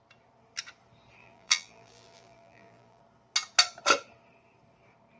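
Light metallic clicks and clinks of a duralumin flap cover being handled and fitted onto the aluminium face plate of a homemade concrete vacuum inlet: two single clicks, then a quick cluster of three about three and a half seconds in.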